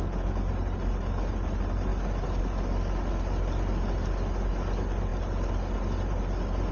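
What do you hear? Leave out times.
Steady rain with a constant low rumble underneath and no distinct thunderclaps.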